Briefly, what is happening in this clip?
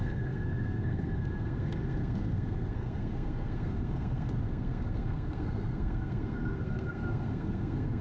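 Boeing 777-300ER landing heard from the cabin: a steady low rumble of GE90 engines and airflow.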